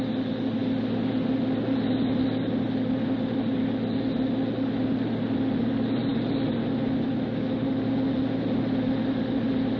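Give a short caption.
A speeding car's engine running hard with a train's rumble.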